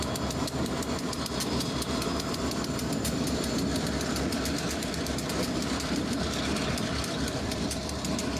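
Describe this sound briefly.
Two diesel-electric freight locomotives running as they pull away, with a whine that rises in pitch as they gather speed.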